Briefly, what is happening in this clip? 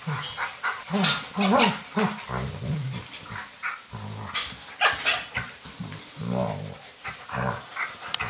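Alaskan Malamute puppies and a young adult malamute play-fighting. Irregular play growls come with short, higher yelps now and then.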